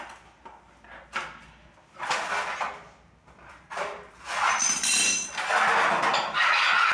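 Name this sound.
tin snips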